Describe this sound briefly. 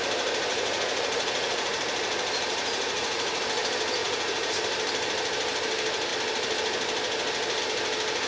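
Steady, even mechanical clatter of a running cine film projector, unchanging throughout.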